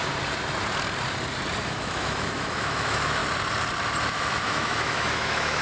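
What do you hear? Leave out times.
Several vintage farm tractor engines running as a column of old tractors drives past one after another, their engine noise overlapping in a steady mix.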